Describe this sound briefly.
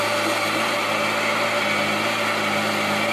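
Diesel engine and hydraulics of a tracked TimberPro TN725-B harvester running steadily under load as its head handles logs, with a constant high whine.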